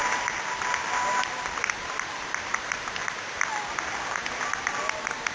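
Scattered applause from a small crowd: separate, irregular handclaps, a few each second, rather than a dense roar.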